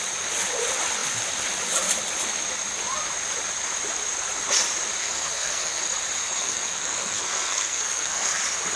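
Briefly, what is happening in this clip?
Tropical jungle stream ambience: the steady hiss of a small river flowing, with a continuous high-pitched tone above it and a few brief knocks or splashes.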